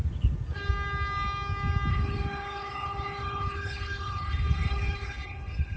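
Locomotive horn of an approaching freight train: one long, steady blast of about five seconds, starting about half a second in, over a low rumble.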